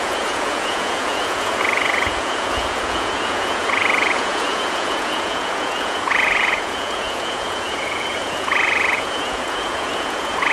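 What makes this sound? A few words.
frogs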